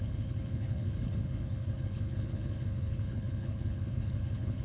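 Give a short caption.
1980 Ford F350 dump truck with its gas 400 cubic-inch V8 idling steadily while the electric-hydraulic pump raises the dump bed, a thin whine over the engine.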